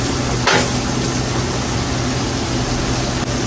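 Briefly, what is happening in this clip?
Minced beef sizzling loudly in a pan as it is stirred with a wooden spoon.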